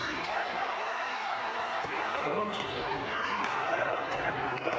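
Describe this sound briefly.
A basketball being dribbled on a hardwood gym floor, with indistinct players' and spectators' voices calling out throughout in the gym.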